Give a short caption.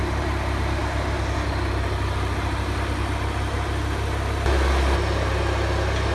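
John Deere 400 garden tractor's twin-cylinder engine running steadily, its level jumping abruptly a few times.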